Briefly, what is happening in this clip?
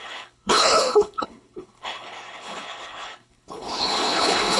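Two cockatiels hissing at each other in an aggressive standoff.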